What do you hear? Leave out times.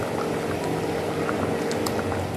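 Pot of pepper soup bubbling on the boil, with a spatula stirring through the meat and a few light knocks against the stainless steel pot.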